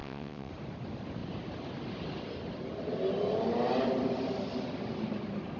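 Steady rumbling city noise with a motor engine passing, its pitch rising then falling, loudest about three to four seconds in.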